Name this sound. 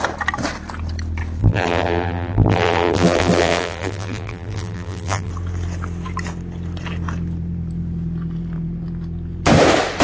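rifle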